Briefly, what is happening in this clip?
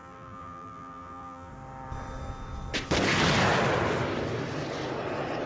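A steady hum.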